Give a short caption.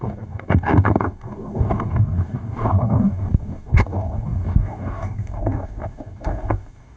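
Underwater water noise and knocks picked up by a camera housing on a speargun.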